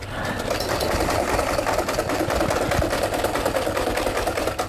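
Wire whisk beating egg yolks and sugar in a glass bowl: a rapid, even clicking of the wires against the glass, many strokes a second, as the mixture is whisked until pale.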